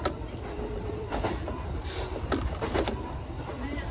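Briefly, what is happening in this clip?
Electric train running along the line: a steady low rumble from the wheels and running gear, with irregular sharp clicks of the wheels passing over rail joints.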